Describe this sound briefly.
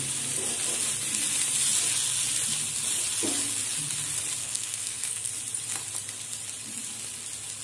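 Prawn masala sizzling in a non-stick frying pan.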